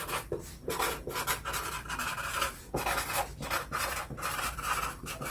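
A pen writing on a small cardboard box: faint scratching strokes in short runs broken by brief pauses.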